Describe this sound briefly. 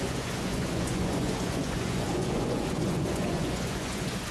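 Thunderstorm: steady rain hissing throughout.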